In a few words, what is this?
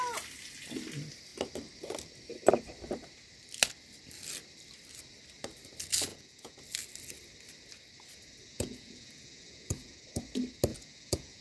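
rooster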